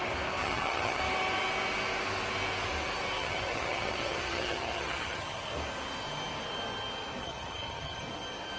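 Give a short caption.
Handheld electric rotary polishers running steadily with a motor whine as their pads work over windshield glass.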